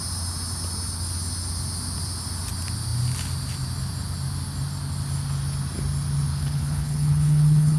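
Steady, high-pitched outdoor insect chorus. A low steady hum joins about three seconds in and grows louder through the second half.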